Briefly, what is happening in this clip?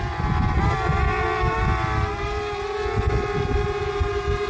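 Small quadcopter drone flying with a steady propeller whine, its pitch shifting slightly as it maneuvers and growing louder as it comes closer. Gusts of wind rumble on the microphone.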